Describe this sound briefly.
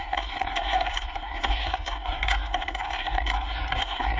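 Kona Coiler full-suspension mountain bike rolling down a gravel trail, picked up by a handlebar-mounted GoPro: tyres crunching over loose stones, with constant rattling and clicking from the bike and a heavy low rumble of wind and vibration on the camera.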